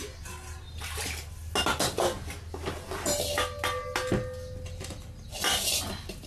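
Stainless steel cookware clattering as pots and bowls are handled: a few sharp clanks about two seconds in, then a steel vessel ringing for about a second in the middle, and more clanks near the end, the loudest at the very end.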